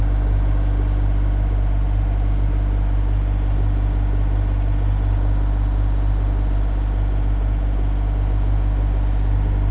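A sailboat's inboard engine running steadily while motoring at low speed, a continuous low drone that does not change in pitch or level.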